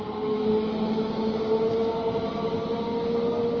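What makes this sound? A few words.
train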